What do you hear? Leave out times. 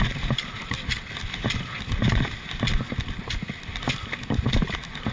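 Classic cross-country skiing in set tracks: skis sliding and kicking on groomed snow.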